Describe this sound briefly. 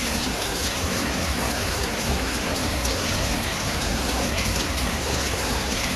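Heavy rain falling steadily on a wet concrete path and grass, with many separate drop hits heard through an even hiss.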